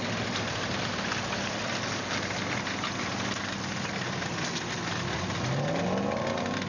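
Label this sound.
car engine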